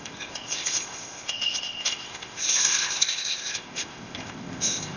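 Metal fence wire being handled and pulled along a chain-link fence's top rail and brackets: scraping with light metallic clinks, loudest about three seconds in. A low steady hum comes in near the end.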